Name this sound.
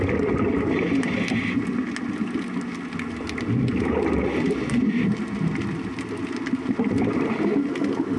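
water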